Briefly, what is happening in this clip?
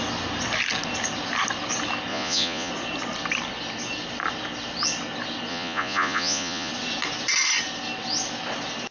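Short wet clicks and squelches of a hand squeezing and breaking up clotted pig's blood in a plastic basin, with birds chirping and trilling in the background.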